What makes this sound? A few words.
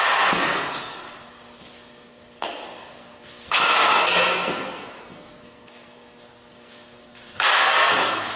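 softball bat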